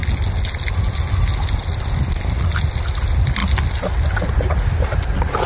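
Sow and piglets chewing watermelon rind, with scattered small crunches and smacks over a steady low rumble.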